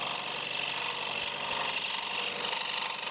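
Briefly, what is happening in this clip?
A 16-inch scroll saw running, its reciprocating blade cutting through a walnut shell fed by hand; the steady buzz of the saw changes in texture several times as the nut is turned into the cut.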